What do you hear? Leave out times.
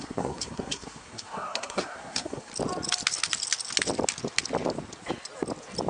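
Armed drill team handling drill rifles: a rapid run of sharp slaps and clacks as the rifles are spun, caught and struck in the hands.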